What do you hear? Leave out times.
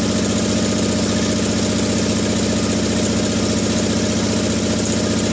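Prototype 24-inch XBL² subwoofer playing a steady low bass tone free-air at long excursion (about 2 inches).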